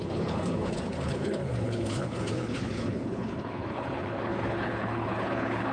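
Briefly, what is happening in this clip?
Off-road race buggy's engine running hard at high revs as it passes close at speed.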